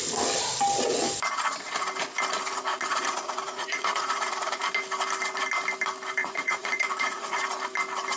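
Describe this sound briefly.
Wooden spatula stirring and scraping onions frying in oil in an aluminium pressure cooker, with many light clicks and knocks of the spatula against the pot and a sizzle from the browning onions.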